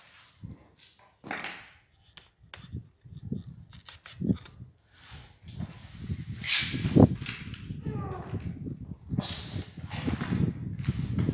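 Knocks, scrapes and low handling noise as a large porcelain floor tile is pried up off its bed of fresh mortar, with short sharp noisy bursts in the second half as it comes loose.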